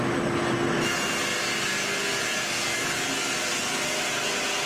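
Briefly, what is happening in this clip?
Sawmill line machinery running: electric motors and the chain infeed conveyor feeding a log toward the red cutting head, a loud steady mechanical noise with a constant hum.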